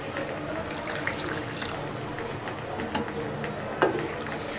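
A pot of beef curry simmering with hot water just added, making a steady bubbling hiss dotted with small pops. There is one sharp click about four seconds in.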